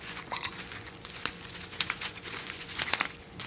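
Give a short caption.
Plastic bubble wrap crinkling and crackling as hands unwrap a package sealed with packing tape. The rustling is irregular.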